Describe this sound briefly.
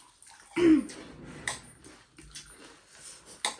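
People eating panipuri and chatpate: scattered short crunches and clicks of chewing and dishes.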